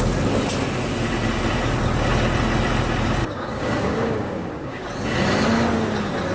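Scania S730's 16-litre V8 diesel running just after start-up, with the throttle blipped. It runs hard for the first few seconds, drops back, then rises and falls once more near the end.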